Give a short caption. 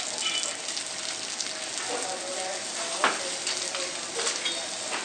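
Food sizzling on a hot teppanyaki iron griddle, with frequent short clicks and taps of metal spatulas working on the plate.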